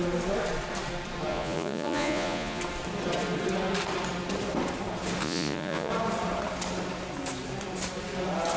Lyon, La Friche R.V.I., guided visit, electric saw
Visit of la Friche RVI, a disabled factory where more than 300 artists live and work. By the end of july 2010 this place will be closed by local authorities.
Lyon, France, 7 July 2010